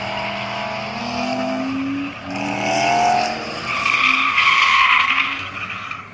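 BMW drift car's engine revving up and dropping back as it slides through a corner, then a loud tyre squeal for about two seconds starting about three and a half seconds in.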